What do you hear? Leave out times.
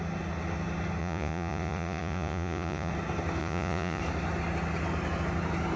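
Shantui DH17 C3 crawler bulldozer's diesel engine running steadily as it pushes and grades loose soil, growing louder as the machine comes close.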